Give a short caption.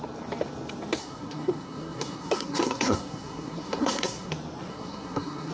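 Honey bees humming inside a Japanese-style frameless hive: a steady low hum.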